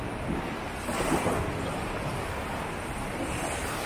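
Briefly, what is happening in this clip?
Sea waves breaking and washing on the shore.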